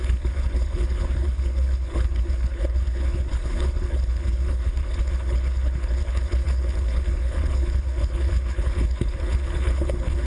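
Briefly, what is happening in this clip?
A vehicle engine running steadily with a heavy low rumble as it travels along a bumpy grass track, with a few brief knocks.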